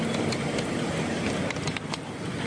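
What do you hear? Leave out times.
5-inch gauge miniature steam locomotives, a Simplex 0-6-0 among them, running along the track: a steady rush of steam and running noise with occasional clicks from the wheels and rails.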